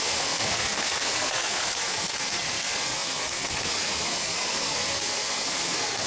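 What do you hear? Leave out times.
Heavy thunderstorm rain pelting down steadily.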